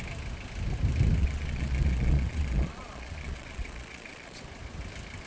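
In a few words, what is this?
wind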